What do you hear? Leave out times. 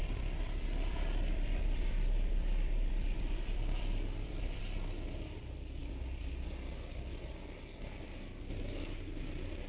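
A motor vehicle passing.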